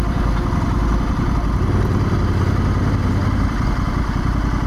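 Motorcycle engine running steadily while under way, a dense low rumble with rapid firing pulses.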